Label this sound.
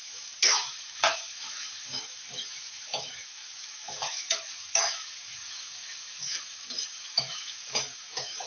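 stir-frying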